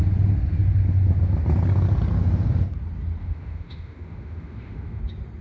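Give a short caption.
Motorcycle engine running with a deep, loud note.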